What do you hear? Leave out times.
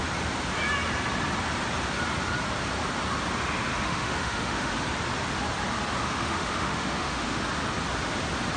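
Steady rushing of water filling a large indoor water park hall, echoing and even throughout, with faint distant voices mixed in.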